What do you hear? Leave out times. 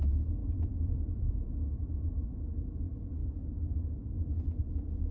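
Car driving uphill, heard from inside the cabin: a steady low rumble of engine and tyre noise, with a couple of brief knocks from the road.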